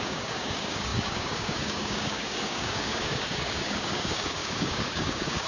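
Steady rain falling on wet pavement, a continuous hiss, with wind gusting on the microphone, strongest near the end.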